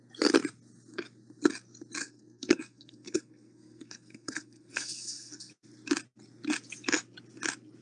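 A rapid series of sharp crunching clicks close to the microphone, about two a second, with a short rustling patch midway, over a steady low electrical hum.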